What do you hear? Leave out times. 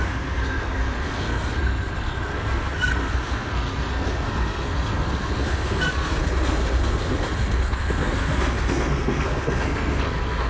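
Freight train tank cars rolling past close by: a steady, loud rumble of steel wheels on rail.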